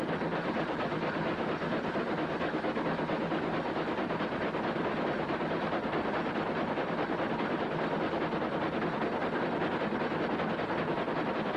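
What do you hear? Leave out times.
Steam traction engine running along the road: a steady, loud mechanical clatter mixed with the hiss of steam.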